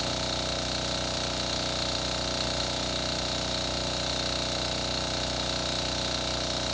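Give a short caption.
Yanmar L48AE single-cylinder air-cooled diesel engine driving a generator, running steadily under the load of two electric heaters.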